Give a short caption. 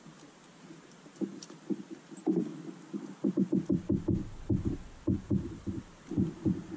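A tit at a plastic tube seed feeder, its beak tapping and knocking on the feeder and perch as it pecks at seed.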